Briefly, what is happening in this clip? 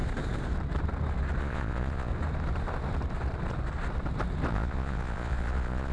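Car driving at speed along an open road: a loud, steady rush of wind, tyre and engine noise with a heavy low rumble.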